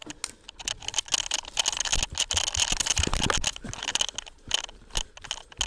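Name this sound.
footsteps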